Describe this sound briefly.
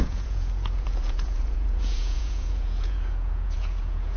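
The trunk lid of a 2001 Ford Taurus being shut.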